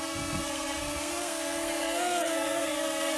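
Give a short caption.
Ryze Tello mini quadcopter hovering close by.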